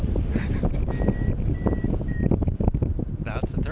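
Wind buffeting the microphone of a harness-mounted camera in flight on a tandem paraglider, with a variometer sounding three short beeps at one steady pitch between about one and two and a half seconds in, its signal for lift.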